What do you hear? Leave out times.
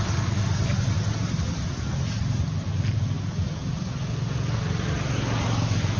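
Steady low rumble with a hiss above it, outdoor background noise that holds without a break.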